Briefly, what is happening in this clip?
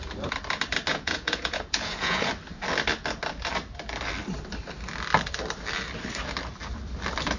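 Plastic interior door-mirror trim cover being worked and pried loose by hand: a dense run of small clicks, ticks and scratches of plastic on plastic as its clips are eased off.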